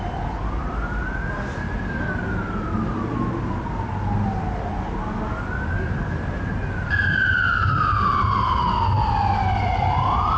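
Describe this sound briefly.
A siren wailing.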